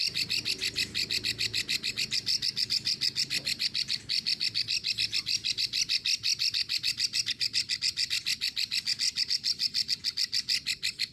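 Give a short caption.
Female plain prinia (prenjak sawah) giving its long 'ngekrek' call.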